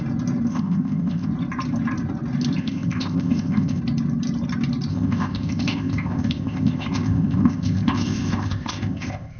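Tap water running in a thin stream from a faucet onto a wet whetstone and splashing into a stainless steel sink, with scattered drips. The flow stops near the end.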